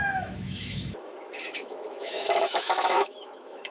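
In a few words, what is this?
cordless drill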